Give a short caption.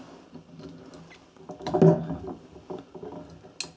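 Scattered clicks and knocks of metal tools and hands against a motorcycle engine as it is handled.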